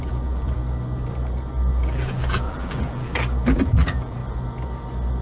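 A steady low hum with a few short clicks and scrapes, a couple of them near two and a half and three and a half seconds in, the last with a dull thump.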